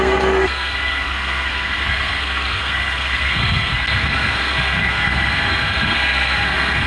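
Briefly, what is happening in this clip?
Case IH Maxxum 140 tractor's six-cylinder diesel engine running steadily under load while pulling a drag harrow.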